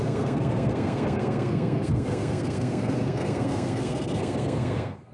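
Hot-air balloon's propane burner firing in one long blast of about five seconds, loud and steady, starting suddenly and cutting off abruptly as the blast valve closes; it heats the air in the envelope.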